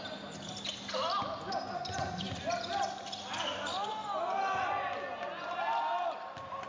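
Live game sound of indoor basketball: the ball bouncing on a hardwood court, short squeaks of sneakers, and players' voices calling out, echoing in the gymnasium.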